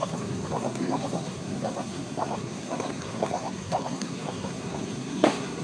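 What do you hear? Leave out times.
Guinea pig chewing and tearing grass up close.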